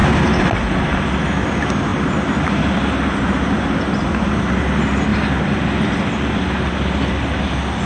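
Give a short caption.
Steady low outdoor background rumble with no speech.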